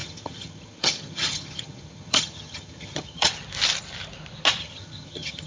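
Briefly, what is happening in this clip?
Machete chopping into a coconut's husk.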